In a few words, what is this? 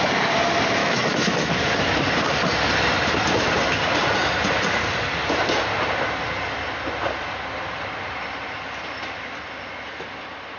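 train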